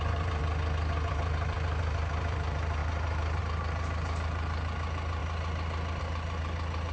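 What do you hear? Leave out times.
JCB 3DX backhoe loader's diesel engine running steadily with a low hum, its pitch unchanging.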